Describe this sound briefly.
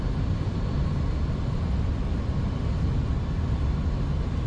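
Steady flight-deck noise of an Airbus A320 in flight: a constant low rumble of airflow and air conditioning, with a couple of faint clicks.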